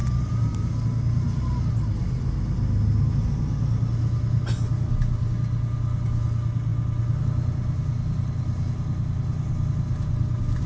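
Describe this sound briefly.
Inside a Solaris Urbino 12 city bus under way: a steady low rumble of engine and road noise, with a faint whine that rises and falls in pitch as the bus changes speed. A few short rattles come through.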